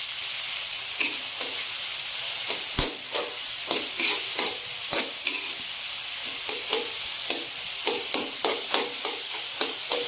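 Chopped garlic, onion, tomato and ginger sizzling in hot oil in a metal wok, with a steady hiss, while a spatula stirs them, scraping and tapping against the pan in short, irregular strokes.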